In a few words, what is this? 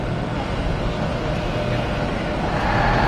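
machinery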